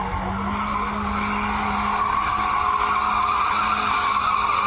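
Volvo 740 doing a burnout: its rear tyres squeal steadily as they spin on the tarmac, with the engine held at steady revs beneath the squeal.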